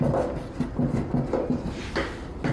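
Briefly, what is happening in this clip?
Hand screwdriver driving screws into a steel car guard panel.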